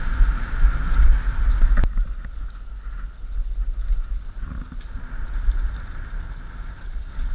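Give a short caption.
Mountain bike riding fast down a dirt trail, heard through a helmet-mounted action camera: wind buffeting the microphone as a pulsing low rumble, tyres and bike rattling over the ground, and a steady high buzz.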